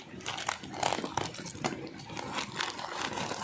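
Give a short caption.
Thin plastic courier pouch crinkling and rustling as it is cut open with a utility knife and pulled apart by hand, with scattered sharp crackles of the plastic.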